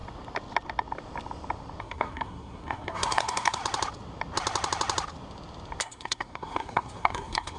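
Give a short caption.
Airsoft guns firing.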